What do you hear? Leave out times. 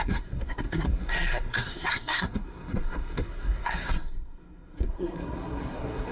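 Knocks, bumps and rustling of people moving about inside a car.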